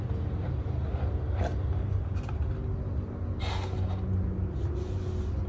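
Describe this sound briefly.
A cardboard watch box being handled and its lid slid off: several short scrapes and rustles of card.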